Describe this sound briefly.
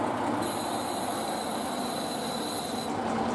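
KiHa 40-series diesel railcar pulling into the platform, its engine and wheel rumble growing louder as it draws near.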